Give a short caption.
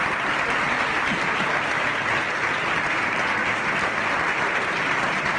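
Sustained, dense applause from a hall audience and the cast on stage clapping, steady and loud without a break.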